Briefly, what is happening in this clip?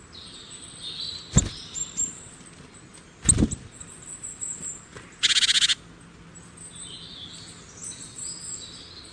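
Birds chirping and calling, short high notes scattered throughout.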